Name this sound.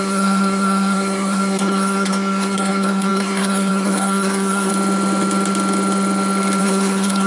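sandpaper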